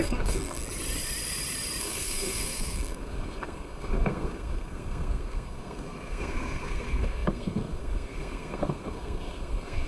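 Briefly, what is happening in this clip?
Wind buffeting the microphone over choppy sea water.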